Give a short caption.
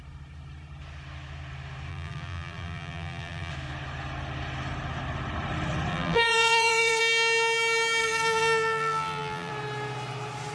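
EMD diesel locomotive approaching and passing at speed, its engine drone and wheel-on-rail noise growing steadily louder. It sounds two long horn blasts.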